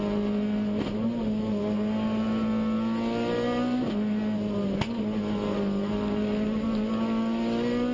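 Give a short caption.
Renault Clio Kit Car's four-cylinder engine heard from inside the cabin, driven hard. The revs rise and fall over and over, dropping sharply at each gear change or lift for a corner.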